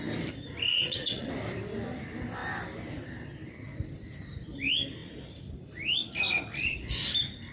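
Birds chirping: short rising calls about half a second in, then a cluster of them between about four and a half and six and a half seconds in.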